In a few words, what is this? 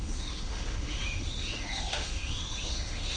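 bird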